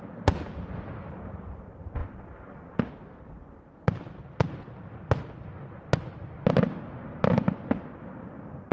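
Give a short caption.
Daytime fireworks shells bursting in the air.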